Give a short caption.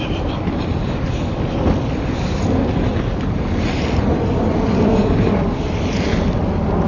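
Steady wind noise buffeting the microphone, over the wash of waves on a beach.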